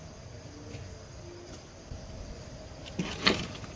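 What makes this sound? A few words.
quail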